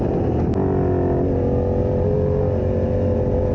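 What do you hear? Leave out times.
Motorcycle engine heard from the rider's seat at road speed, its pitch rising and falling several times with throttle and gear changes, over a steady rush of wind noise.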